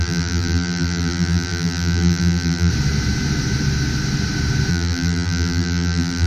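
Steady whir of computer cooling fans, with a low hum and a thin constant whine over it.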